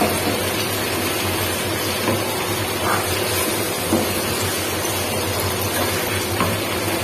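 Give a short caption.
Chopped vegetables sizzling in a nonstick wok while a wooden spoon stirs them, with a few light knocks and scrapes of the spoon against the pan.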